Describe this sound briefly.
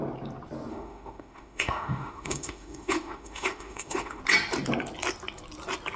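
Close-up wet chewing and lip-smacking of a man eating yellow yam fufu with leafy soup and meat by hand: a run of sharp mouth clicks and smacks.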